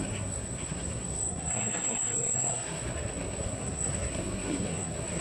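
A small bird gives a high, thin trill lasting about a second near the middle, with a few short high chirps before and after, over faint low outdoor rustle.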